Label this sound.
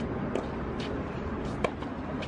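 tennis ball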